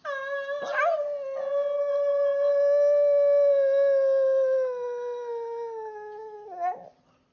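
Pug howling: one long held howl lasting about six seconds, sagging slightly in pitch and dropping off at the end. After a short pause, a second, louder howl starts near the end.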